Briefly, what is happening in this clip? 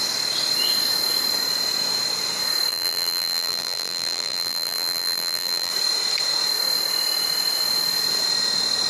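Rainforest insect chorus.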